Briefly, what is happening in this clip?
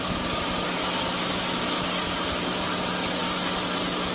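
Vertical band sawmill running and ripping through a beam of old, dry teak: a loud, steady machine drone with a high hiss from the blade in the cut.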